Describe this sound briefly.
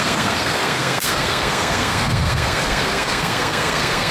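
Forest campsite ambience: a steady hiss, with birds chirping now and then.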